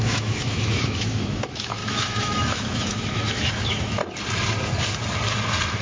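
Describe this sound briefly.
Dry lumps of a cement-and-dirt mix crushed and crumbled by hand, a continuous gritty crackling as the grains pour onto a pile on a concrete floor.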